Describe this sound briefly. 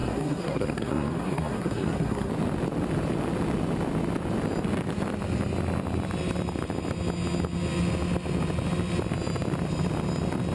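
Quadcopter's electric motors and propellers buzzing right by the onboard camera.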